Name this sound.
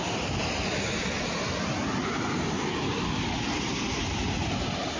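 waterfall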